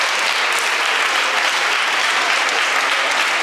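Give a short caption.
Congregation clapping steadily, a sustained round of applause that echoes in a stone church, with a few voices faintly heard over it.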